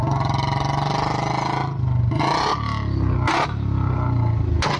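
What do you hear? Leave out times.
Royal Enfield Bullet 350's single-cylinder engine exhaust through an aftermarket long Punjab silencer while the bike is ridden, the exhaust note rising and falling with the throttle and dipping briefly several times.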